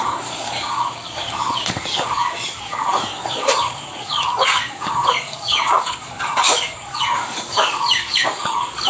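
Chickens calling: a steady run of short clucks about twice a second, with many quick falling chirps over them and a few sharp clicks.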